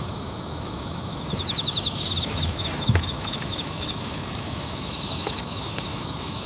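Grass insects chirping: quick trains of high, rapid chirps over a steady high-pitched background trill.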